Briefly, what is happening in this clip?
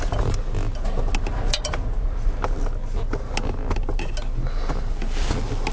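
Scattered light clicks, taps and rustles as a screwdriver is worked onto a blower motor mounting screw behind the wiring harness, with a steady low hum underneath.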